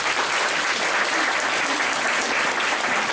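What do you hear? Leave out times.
A roomful of people applauding: a couple of single claps.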